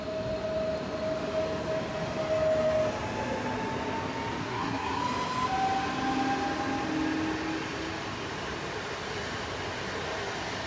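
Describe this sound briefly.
PKP Intercity electric multiple unit rolling past along the platform, its wheels rumbling on the rails with an electric whine.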